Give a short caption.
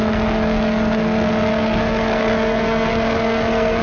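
Onboard sound of a Tiga SC84 Sports 2000 racer's Ford 2.0-litre four-cylinder engine under hard acceleration out of a corner and up a straight. The engine climbs in pitch through three quick upshifts.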